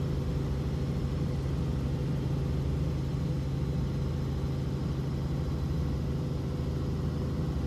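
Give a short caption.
Helicopter in flight heard from inside the cabin: the steady drone of engine and rotor, with a strong low hum.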